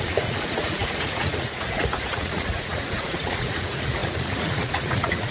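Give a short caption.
Heavy, wind-driven rain from a severe thunderstorm downdraft pouring onto the roof, yard and street: a steady rush of rain and gusting wind with scattered sharp taps of drops.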